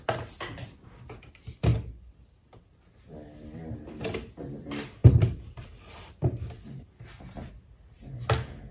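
Objects being handled and set down on a desk: several separate knocks and thumps, the loudest about five seconds in.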